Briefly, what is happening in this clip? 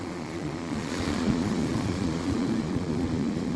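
Black Sea surf breaking and washing up a sandy beach.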